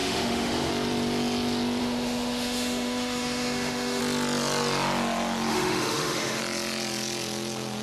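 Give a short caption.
1977 Ford F-250's gas engine running flat out under heavy load as the truck drags a weighted pulling sled.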